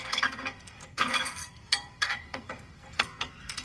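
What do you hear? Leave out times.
Hand socket ratchet clicking in repeated bursts of quick strokes as it turns a bolt on a steel swing-arm hitch frame, with metal-on-metal clinks between runs. The bolt's lock nut holds against it, so the tightening goes in short back-and-forth strokes.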